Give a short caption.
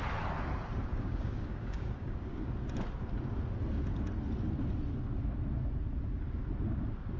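Steady wind rumble on an action camera's microphone while riding.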